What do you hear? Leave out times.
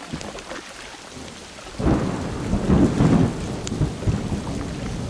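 Thunderstorm.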